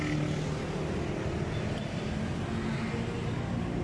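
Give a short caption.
Steady roadside traffic noise: a low, even rumble of vehicles on the street.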